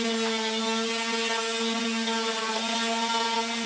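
Corded electric sander running steadily against wood, a constant motor hum.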